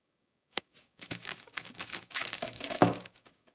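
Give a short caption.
A shrink-wrapped DVD case being picked up and turned over by hand.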